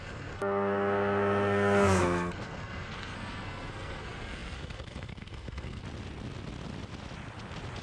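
Light aircraft's converted snowmobile engine at takeoff power with heavy wind rush during the takeoff roll and lift-off, heard from a tail-mounted camera. About half a second in, a loud steady buzzing tone starts abruptly, sags in pitch and stops after about two seconds.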